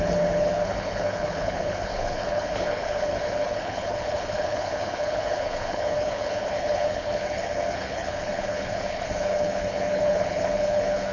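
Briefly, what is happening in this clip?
Steady mechanical whirring hum with a constant mid-pitched tone, and a low rumble that swells and fades now and then.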